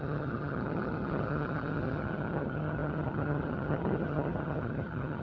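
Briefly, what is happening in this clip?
Honda CG 150 Fan motorcycle's single-cylinder four-stroke engine running steadily at cruising speed, mixed with wind rush on the microphone.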